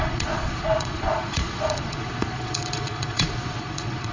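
Fingers and fingernails working at the edge of a small A1 smartwatch's case to open a tight-fitting part, with a few sharp plastic clicks, the loudest about three and a half seconds in.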